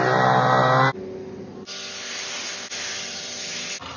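Cordless leaf blower running with a steady whine, cutting off about a second in. Then a pressure washer's jet hisses against a landscaping rock, blasting the grime off it, for about two seconds.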